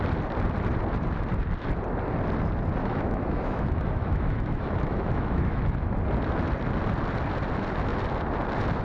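Loud, steady rush of wind buffeting the microphone of a camera riding on a ParkZone Radian sailplane in flight, gusting without any clear motor tone.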